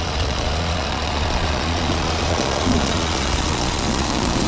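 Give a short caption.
A car engine idling steadily, a low hum.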